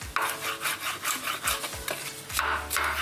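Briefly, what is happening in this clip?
Kitchen knife chopping a green bell pepper into large dice on a wooden cutting board: a quick, uneven run of blade knocks against the wood.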